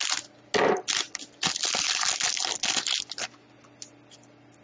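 Foil wrapper of a hockey-card pack crinkling and crackling as it is cut open with scissors and the cards are pulled out, a rapid string of sharp rustles for about three and a half seconds. After that only a few faint clicks as the cards are handled.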